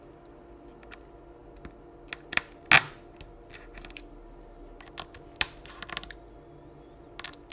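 Scattered small, sharp metallic clicks and taps of a precision screwdriver and tiny screws on a laptop display's metal hinge frame as screws are taken out, the loudest about three seconds in, over a faint steady hum.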